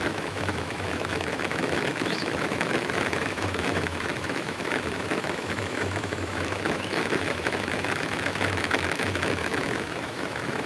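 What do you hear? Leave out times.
Light rain pattering steadily, a dense crackle of small drops.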